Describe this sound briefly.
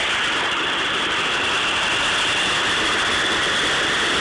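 Jet engines of a China Airlines Boeing 747 freighter taxiing close by: a loud, steady rush with a high, even whine over it.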